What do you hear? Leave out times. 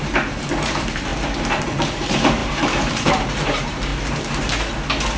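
Rats scrabbling and scampering over a wire-mesh lid and glass tank: scattered clicks, scratches and taps of claws on the mesh and glass, thickening into brief flurries.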